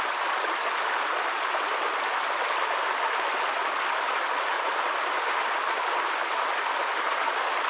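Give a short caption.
Small forest stream splashing and cascading over rocks, a steady rush of running water.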